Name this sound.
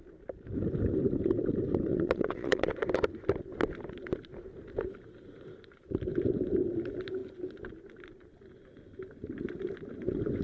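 scuba bubbles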